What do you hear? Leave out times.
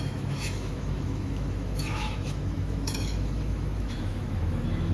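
A metal spatula scraping and clinking against a metal pan while stirring a wet potato and cauliflower curry: scattered knocks and scrapes over a low steady hum.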